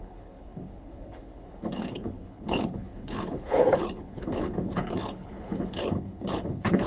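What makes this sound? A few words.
ratchet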